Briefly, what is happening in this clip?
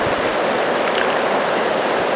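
A high, fast river rushing steadily, an even watery hiss.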